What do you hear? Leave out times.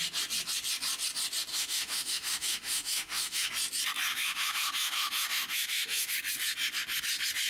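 Hand sanding the steel of a straight razor blade: a rasping hiss in quick, even back-and-forth strokes.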